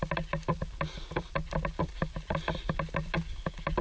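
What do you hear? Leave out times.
A trail runner's rapid, rhythmic footfalls on a dry dirt path, heard as a quick run of thuds and knocks with the jostling of the runner's camera at each stride.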